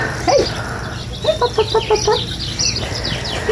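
Small birds chirping repeatedly in the background, with a quick run of short notes about one and a half seconds in.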